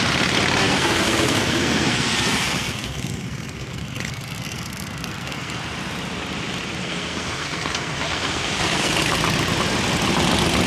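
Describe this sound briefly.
A low rumble of several motorcycle engines running, swelling and fading several times.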